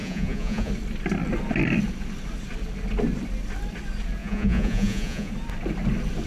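Boat's outboard engine running steadily under wind and water noise, with a brief loud burst about two seconds in.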